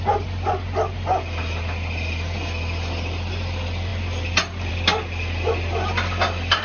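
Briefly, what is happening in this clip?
Several dogs barking repeatedly in short bursts over the steady low running of a Ford 8N tractor's four-cylinder flathead engine.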